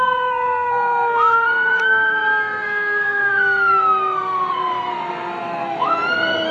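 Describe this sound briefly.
Fire engine responding with a Federal Q2B mechanical siren: it winds down slowly.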